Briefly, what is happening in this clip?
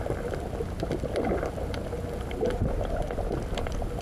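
Muffled underwater sound picked up by a camera below the surface over a coral reef: a steady bubbling, sloshing wash.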